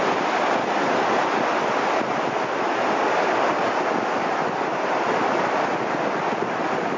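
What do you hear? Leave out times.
Steady wash of surf from breaking waves, mixed with wind on the microphone.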